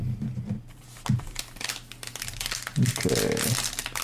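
A foil Panini Mosaic trading-card pack being torn open and crinkled by hand, the crackling getting busier from about one and a half seconds in. A low murmuring voice is heard near the start and again near the end.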